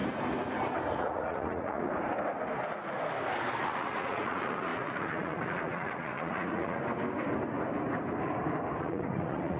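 Blue Angels F/A-18 Hornet jet flying past, a steady, loud roar of jet engine noise that grows brighter and harsher about three and a half seconds in.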